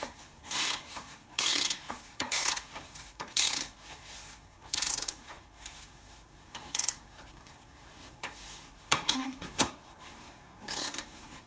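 Hand ratchet clicking in short repeated bursts as nuts are run down onto the stainless steel carriage bolts that fix the wear strip to a snow plough blade. Two sharp metal knocks come about nine seconds in.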